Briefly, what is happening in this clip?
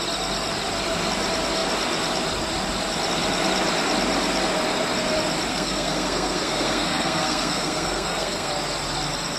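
A steady chorus of insects trilling with a fast, even pulse.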